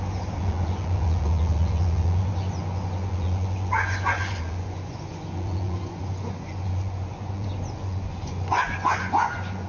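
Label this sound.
dog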